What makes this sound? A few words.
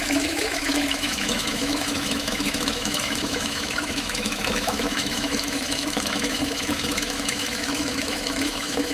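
water jet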